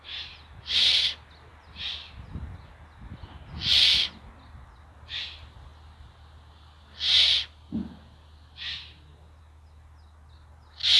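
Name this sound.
owl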